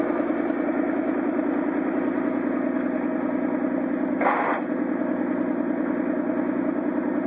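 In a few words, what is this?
car engine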